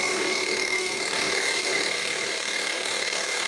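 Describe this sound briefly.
Delphi DP200 rotary diesel injection pump running on a Hartridge 700 test bench.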